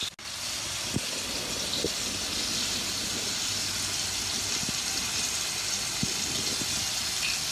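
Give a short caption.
Pancit noodles and vegetables sizzling steadily in a wok as they finish cooking, with a few sharp knocks of wooden spatulas against the pan.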